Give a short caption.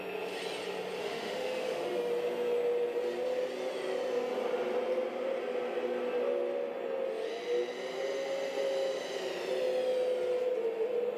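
Hydraulic pump of a Huina 1/14 K970 RC excavator running with a steady whine that wavers in pitch as the arm and plier attachment move under load.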